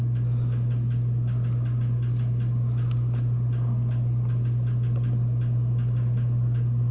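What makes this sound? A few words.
ceiling fan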